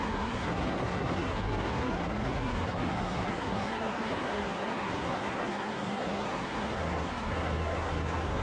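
Creek water rushing steadily over a shallow riffle, an even, unbroken hiss.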